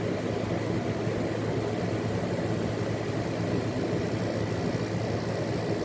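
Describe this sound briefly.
Air conditioner starting up.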